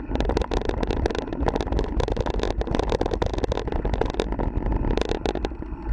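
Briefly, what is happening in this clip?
Ride noise from a mountain bike on a dirt forest trail, heard from a camera on the bike: a continuous rush of wind and tyre noise with frequent sharp rattles and knocks as the bike goes over rough ground.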